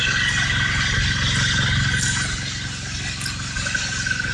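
An engine running steadily with an even low pulse and a thin high whine above it, fading gradually. A short knock near the end.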